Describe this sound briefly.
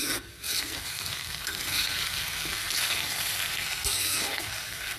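Sliced taro root (arbi) sizzling in hot oil in an iron kadhai, stir-fried with a steel spoon that scrapes and knocks against the pan at irregular moments.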